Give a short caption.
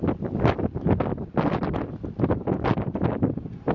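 Wind buffeting the microphone: a loud, irregular rumble that surges and drops in uneven gusts.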